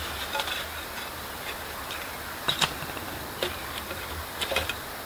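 Sticks and twigs being set in a campfire lay: a few faint, scattered clicks and light knocks of wood on wood, a pair of them about two and a half seconds in and a small cluster near the end.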